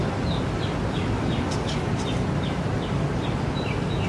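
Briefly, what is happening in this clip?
S.M.C. Laguna KB36 ceiling fan running steadily on low speed.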